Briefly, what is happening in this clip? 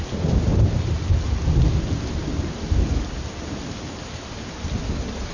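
Steady rain hissing under rolling thunder.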